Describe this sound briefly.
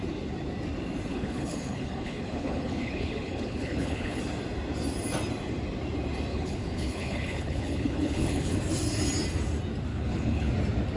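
Double-stack intermodal freight train rolling past.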